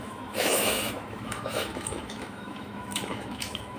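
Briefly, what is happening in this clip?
Close-up eating sounds of rice and chicken curry eaten by hand: fingers squishing and mixing the wet rice, chewing and many small wet mouth clicks and smacks.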